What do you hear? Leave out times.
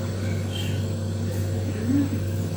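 Steady low hum of a running refrigerator.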